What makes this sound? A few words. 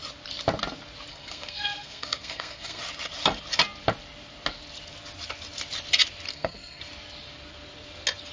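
plate handling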